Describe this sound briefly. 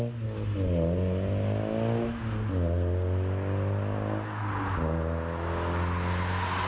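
Honda Civic Si's K24 four-cylinder, breathing through a catless downpipe and a Full-Race cat-back exhaust, accelerating hard away from a standstill.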